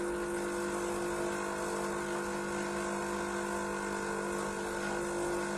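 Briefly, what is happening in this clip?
Jura GIGA XJ9 bean-to-cup coffee machine making two espressos.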